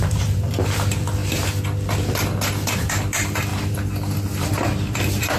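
Scattered light clicks and taps of plastic and metal as a child's tricycle seat is handled and pressed onto its frame and mounting screws, the sharpest about halfway through and near the end, over a steady low hum.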